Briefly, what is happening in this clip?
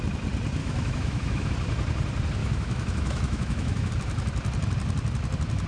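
Several quad bikes (ATVs) idling together with a steady, low engine rumble.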